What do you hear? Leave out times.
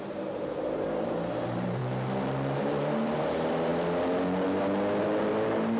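Tuned Mk6 VW Golf GTI's turbocharged 2.0-litre four-cylinder, breathing through a Neuspeed P-Flo intake and Billy Boat catted downpipe, making a dyno pull on the rollers.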